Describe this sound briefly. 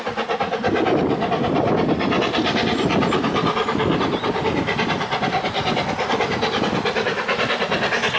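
Steam locomotive hauling a passenger train, working hard with a rapid beat of exhaust, growing louder as it approaches.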